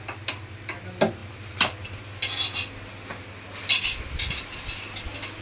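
Pots, pans and metal utensils clinking and knocking as kitchen items are shifted: a string of separate sharp knocks, with two short bursts of clatter about two and three and a half seconds in.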